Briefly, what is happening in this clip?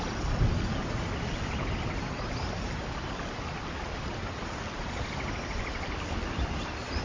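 Steady rushing noise, like rain or running water.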